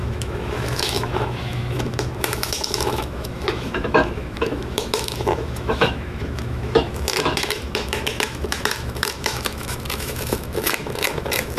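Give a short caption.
Steel pincers prying the old leather sole and heel off a pegged boot, giving irregular runs of sharp clicks, snaps and cracks as the leather splits and the pegs let go.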